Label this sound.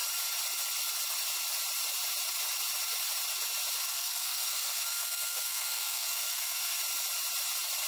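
router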